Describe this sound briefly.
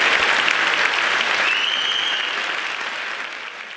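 The last chord of a grand piano piece rings and dies away.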